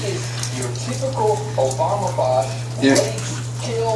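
A small dog eating egg and dog food quickly from a stainless steel bowl: wet chewing and licking with small clicks, over a steady low hum.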